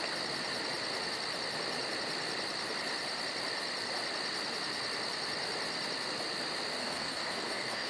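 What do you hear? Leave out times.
Night insects chirping steadily, crickets or bush crickets.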